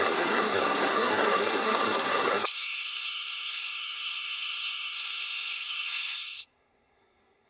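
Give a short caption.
Milling machine spindle running as it cuts and drills a metal nut, a steady machine sound with a few steady tones.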